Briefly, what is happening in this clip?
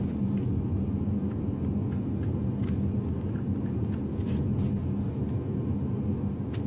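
Hoof knife paring horn from the sole of a horse's hoof.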